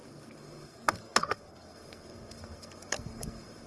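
Camera handling noise: a few short knocks and scrapes as the camera brushes against camouflage clothing and tree bark, in two clusters about a second in and about three seconds in.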